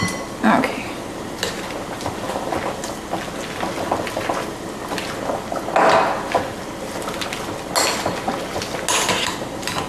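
Spinach leaves being stirred into a thick creamy mixture in a glass mixing bowl, with soft wet handling noise and several sharp clinks of a spoon against the glass, the first ringing briefly.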